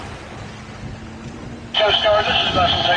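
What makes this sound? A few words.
outboard motor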